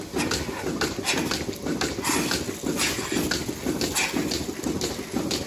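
Milking parlour sounds: cows' hooves shuffling and knocking on the metal grated platform, with irregular clicks and clanks from the milking clusters and hoses, over a steady low rumble of machinery.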